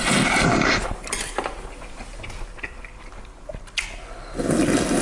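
A person loudly slurping cold buckwheat naengmyeon noodles for about the first second, then quieter mouth noises. A sharp click comes about four seconds in, and near the end there is slurping of icy broth drunk straight from the stainless steel bowl.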